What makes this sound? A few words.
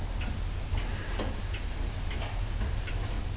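clock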